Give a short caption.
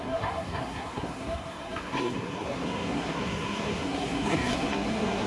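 JCB 3DX backhoe loader's diesel engine working under load with a steady whine while the backhoe arm digs and swings a bucket of soil.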